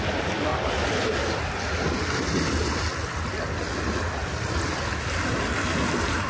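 Steady outdoor wind and water noise, with wind buffeting the microphone.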